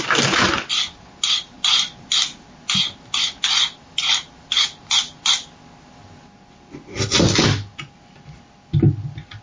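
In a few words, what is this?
knife chopping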